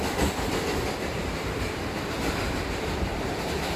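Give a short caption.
New York City subway car running on the rails, heard from inside the car: a steady, loud rumble and clatter of the wheels on the track.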